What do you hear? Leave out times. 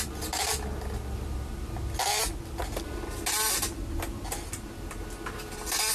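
Cordless driver driving pocket-hole screws into a clamped face-frame joint.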